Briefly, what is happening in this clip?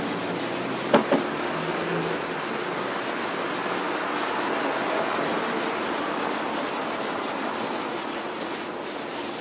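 Green scrubbing pad rubbed over car window glass, working an acid water-spot remover into a light foam to lift the stains.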